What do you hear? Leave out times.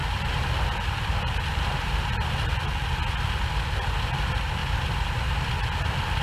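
Cessna 150's four-cylinder piston engine running steadily in cruise flight, heard from a camera mounted outside on the wing, with a constant rush of airflow over it.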